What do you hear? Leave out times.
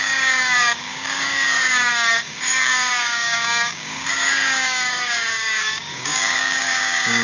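Handheld rotary tool grinding down the pickup trigger tab on a Suzuki Shogun's steel flywheel magneto rotor: a high whine that wavers in pitch as the bit bites into the metal, with a harsh grinding hiss.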